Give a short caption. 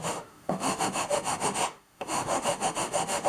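Sanding block rasping back and forth along the wooden stringers of a model boat hull, shaping them to the bulkhead profile. Rapid, continuous strokes.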